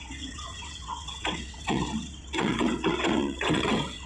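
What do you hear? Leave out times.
Hydraulic excavator working: its engine runs hard.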